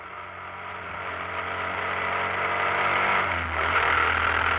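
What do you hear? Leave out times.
Suzuki GZ125HS motorcycle's single-cylinder four-stroke engine running under way, heard muffled through an action camera's waterproof housing.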